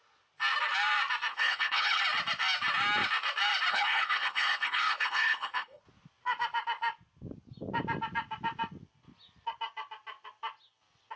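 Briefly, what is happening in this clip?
Short-reed greylag goose call with an acrylic insert and Delrin barrel, blown by mouth to imitate greylag geese. It starts with short separate honks.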